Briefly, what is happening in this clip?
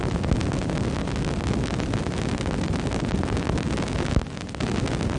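Cassini Radio and Plasma Wave Science recording turned into audio: a dense crackle of dust grains striking the spacecraft as it crosses Saturn's faint Janus–Epimetheus ring, each impact vaporizing into a tiny cloud of plasma.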